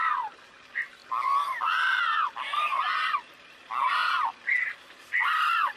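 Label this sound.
horse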